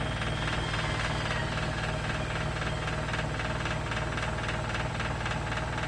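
Steady low mechanical hum with a fast, even pulsing, from running machinery.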